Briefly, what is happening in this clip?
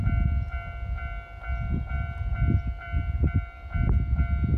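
Japanese level-crossing warning bell ringing steadily over an irregular low rumble.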